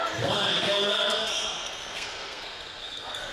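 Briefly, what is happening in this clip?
Basketball bouncing on a hardwood gym floor amid indistinct voices of players and spectators, echoing in a large hall.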